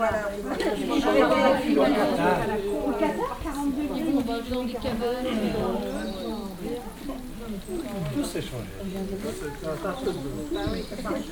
trail leading east from Porto da Cruz - the French
(binaural) a group of French hikers taking a break on the trail